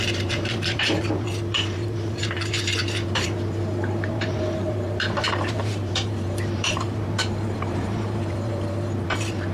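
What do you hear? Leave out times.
Metal spoon stirring a thin liquid mixture in a ceramic plate, scraping and clinking against the plate at irregular moments, over a steady low hum.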